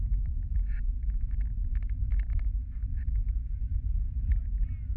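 Dog sled running over packed snow: a steady low rumble from the runners and wind on the camera's microphone, with a patter of small clicks and scrapes. Near the end comes a short squeal falling in pitch.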